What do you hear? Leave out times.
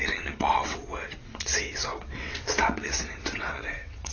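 A man whispering close to the microphone throughout, over a steady low hum.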